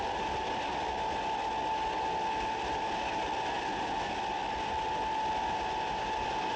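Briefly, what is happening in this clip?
Class 317 electric multiple unit's GEC G315BZ traction motors whining at a steady pitch while running at speed, over the rushing noise of wheels on rail.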